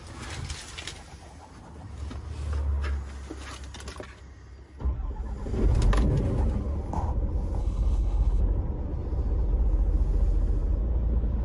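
Scania P420 truck's six-cylinder diesel engine starting about four and a half seconds in, catching with a loud burst, then idling steadily, heard from inside the cab.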